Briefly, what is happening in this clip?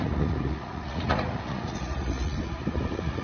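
Heavy machinery running with a dense low rumble.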